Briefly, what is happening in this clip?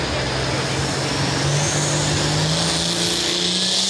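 International Harvester 1086 super farm pulling tractor's diesel running at full throttle under load while pulling the sled.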